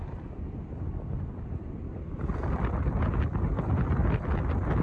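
Low road rumble inside a moving car. About two and a half seconds in it turns into a louder rush of wind and road noise, with wind buffeting the microphone.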